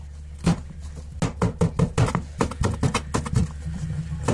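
Knife chopping a bell pepper into strips on a plastic cutting board: a single cut, then quick chops about five a second from about one and a half seconds in.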